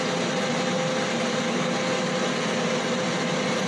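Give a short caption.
Steady mechanical hum of a running appliance or fan, with one steady mid-pitched tone through it and a few faint clicks.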